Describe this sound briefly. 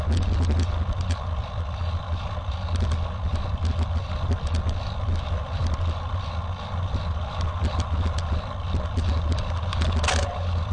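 Heavy low rumble of wind buffeting a bike-mounted camera's microphone during a mountain-bike ride, with frequent knocks and rattles from the bike over rough trail.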